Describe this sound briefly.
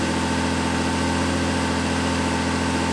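Mercedes-Benz 190E's 2.6-litre M103 straight-six idling steadily on its own, running on a newly wired standalone EFI ECU.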